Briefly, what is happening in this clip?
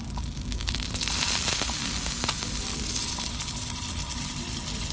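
Cubes of Olein 55 wagyu beef sizzling as they sear in wasabi butter on a flat metal griddle, a steady hiss with frequent small pops and crackles of spitting fat.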